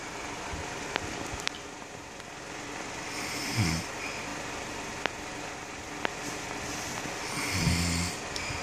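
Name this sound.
snoring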